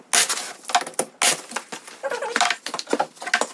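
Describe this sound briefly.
Porter-Cable pneumatic staple gun firing staple after staple to fasten carpet into a dog box drawer.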